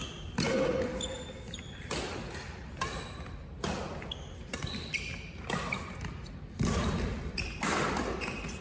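Badminton rackets striking a shuttlecock in a rally, sharp hits roughly once a second with echo, mixed with short squeaks of shoes on the court floor.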